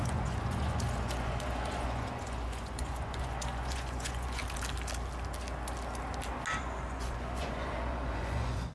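Wire whisk stirring a thick creamy dressing in a stainless steel bowl: a steady wet squishing with many light clicks of the wires against the metal, and one sharper clink about six seconds in. The sound cuts off suddenly just before the end.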